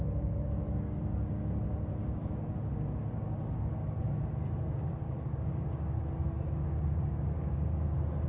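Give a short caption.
Istanbul Metrobüs bus in motion: a steady, loud low rumble of engine and road, with faint whining tones that drift slowly in pitch.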